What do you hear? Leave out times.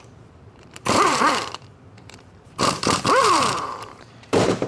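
Small power tool whirring in short bursts, spinning up and down, as the bolts holding the two halves of a TH400 transmission's front pump are run out. Metal clinks and clatter come from the bolts and pump parts on the steel bench.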